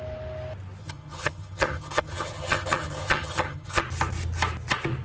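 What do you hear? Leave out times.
Chef's knife chopping an onion on a plastic chopping board.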